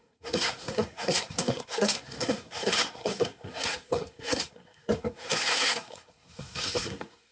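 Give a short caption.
Hand tool working a wooden beam: scattered knocks and clicks.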